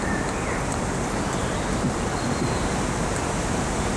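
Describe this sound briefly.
Steady wind noise on the microphone, with a scatter of sharp clicks from a European badger cub crunching peanuts.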